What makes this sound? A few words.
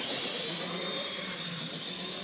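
RC monster truck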